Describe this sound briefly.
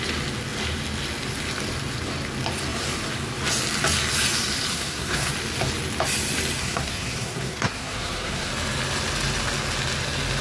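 Raw chicken pieces frying and sizzling with onion, garlic and ginger in a stainless steel wok, with a few sharp clicks of a utensil against the pan. The sizzle is steady.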